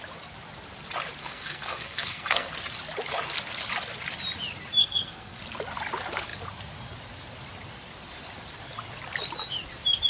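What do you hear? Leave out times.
Shallow muddy water splashing and sloshing as a person wades and works their hands in it, in irregular bursts with quieter stretches between.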